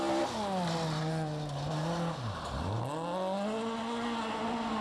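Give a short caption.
Rally car engines driven hard on a gravel forest stage, their pitch climbing and dropping repeatedly with gear changes and throttle lifts as each car passes.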